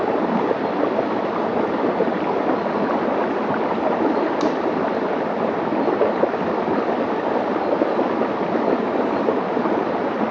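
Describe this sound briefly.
Shallow stream flowing over rock slabs and small cascades: a steady rush of running water.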